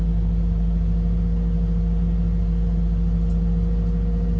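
Excavator's diesel engine running steadily, heard from inside the operator's cab, as the machine lifts a strapped bundle of lumber off a trailer.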